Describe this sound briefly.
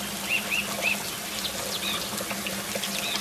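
A thin stream of water trickling and pouring steadily from a miniature pump-fed fountain spout into a small pool, with birds chirping now and then.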